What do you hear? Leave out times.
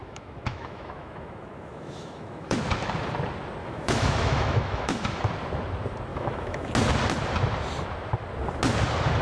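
Aerial fireworks shells from a Bruscella Fireworks display bursting in quick succession.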